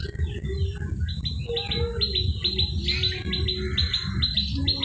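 Small birds chirping in a rapid repeated series, starting about a second in, over a steady low background noise.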